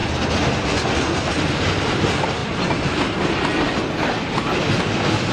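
Freight train of flatcars loaded with pulpwood logs rolling past over a road crossing: a steady rolling noise with irregular clacks from the wheels passing over rail joints.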